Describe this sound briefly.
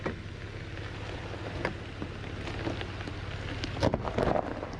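Chevrolet Colorado pickup crawling slowly over rocks. Its tyres crunch and crack on stone and gravel over the low, steady run of the engine, and all of it grows louder as the truck comes close.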